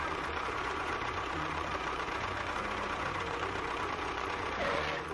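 Tractor engine running steadily, with a brief falling whine near the end as it dies away.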